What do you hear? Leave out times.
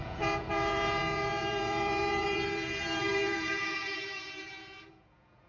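Semi truck's air horn blowing a long multi-tone chord.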